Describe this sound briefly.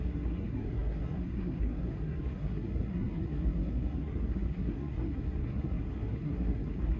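Boeing 737-800 cabin noise while taxiing, with its CFM56-7B engines at idle: a steady low rumble with a faint, thin high tone running through it.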